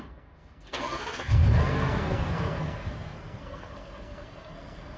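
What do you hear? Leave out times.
Bentley Bentayga engine being remote-started with the car locked.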